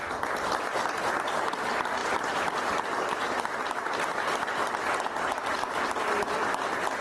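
A group of people applauding: many hands clapping at once. It starts suddenly just after the opening and keeps up steadily.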